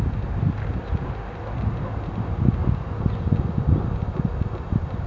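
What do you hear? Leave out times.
Wind buffeting the microphone in uneven gusts.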